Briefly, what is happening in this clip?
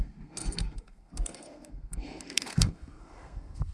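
Climbing hardware on a harness clinking and jangling, in a few quick bunches of metallic clicks, between a climber's breaths.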